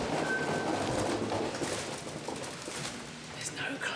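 Wheeled suitcase rolling over a tiled floor with footsteps, a rumbling noise that fades away as the walking stops. There is a brief high beep about half a second in.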